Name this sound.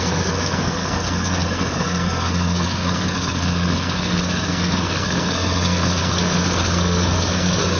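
combine harvester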